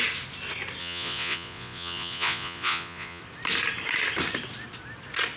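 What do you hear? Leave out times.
Scattered knocks and clicks from handling a foil-covered foam-board reflector in a wooden frame as it is lifted and set onto a wooden solar-oven box.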